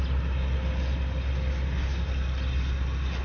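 Steady low rumble with an even hiss of outdoor background noise, no speech.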